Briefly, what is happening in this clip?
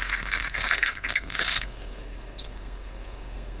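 Plastic snack bag of Doritos Dinamita Sticks crinkling as a hand rummages in it for a chip.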